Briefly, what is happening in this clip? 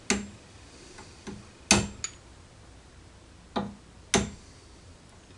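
A hammer tapping a brass drift to drive a spindle bearing down onto a mill spindle: about seven sharp metallic taps at uneven intervals, some in quick pairs.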